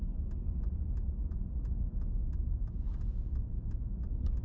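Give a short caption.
Car engine and road noise heard from inside the cabin while driving: a steady low rumble.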